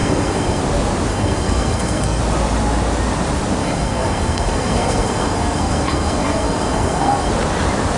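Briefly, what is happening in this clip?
Domestic guinea fowl giving a few faint short chirps and squeaky calls over steady background noise.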